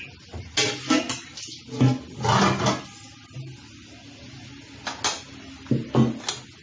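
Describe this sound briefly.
Aluminium couscoussier and pot knocking and clanking as they are handled, with several separate sharp metal knocks.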